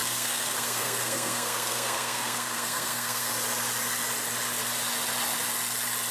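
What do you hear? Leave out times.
Marx 333 die-cast toy steam locomotive running steadily around tinplate track with its passenger cars, a continuous whir and rattle over a steady low hum.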